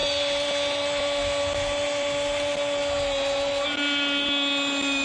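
A Spanish-language football commentator's drawn-out shout of "gol", held on one steady pitch, its vowel brightening about three and a half seconds in.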